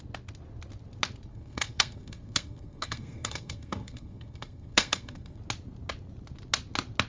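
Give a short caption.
Wood fire crackling.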